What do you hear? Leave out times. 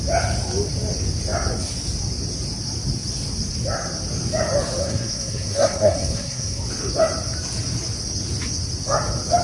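Ambient insect chorus: a steady, high-pitched drone of crickets or cicadas, with short calls scattered through it.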